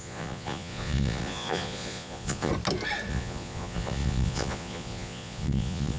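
Clamps being handled and tightened on a wooden boat transom: scattered knocks and clicks with a few short squeaks, and a heavier low thump near the end.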